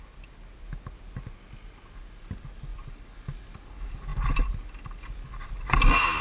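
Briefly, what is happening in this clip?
Two-stroke engine of a 2001 KTM 200 EXC dirt bike.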